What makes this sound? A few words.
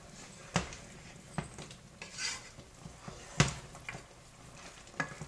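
stirring pot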